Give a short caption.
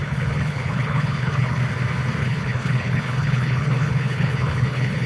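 Claas Dominator 58 combine harvester running steadily at work, its engine sound growing slowly louder as it comes closer.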